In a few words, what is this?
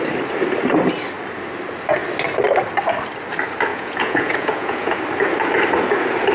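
handling noise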